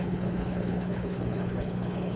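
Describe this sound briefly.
Aquarium air pump running with a steady low hum.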